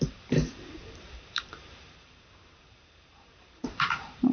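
Light computer-key clicks: a few scattered near the start and a quick cluster about three and a half seconds in, as presentation slides are stepped through.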